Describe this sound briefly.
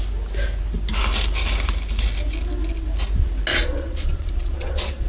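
Fried tilapia being set down on masala gravy on a banana leaf lining a cooking pot: soft rustling and small clicks of handling.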